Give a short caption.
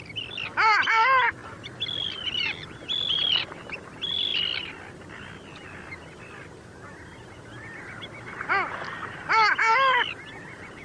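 Long-tailed ducks calling in a flock: many short overlapping calls.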